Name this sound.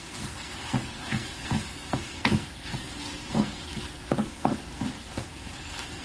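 frying pan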